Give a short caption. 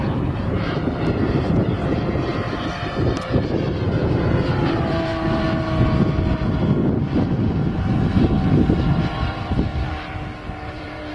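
Hangar 9 P-51 Mustang radio-controlled model plane flying overhead, its engine and propeller note rising and falling in pitch several times as it passes back and forth. Wind rumbles on the microphone underneath.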